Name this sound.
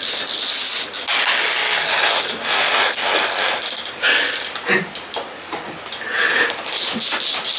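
toy mouse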